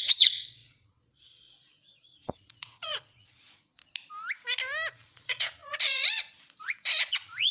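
Parakeets calling: two loud, shrill calls at the start, then from about halfway a quick run of harsh, repeated squawks, with a single tap in between.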